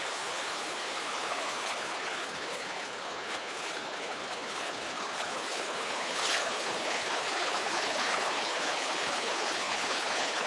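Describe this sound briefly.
Small waves breaking and washing up a sandy beach: a steady rushing surf.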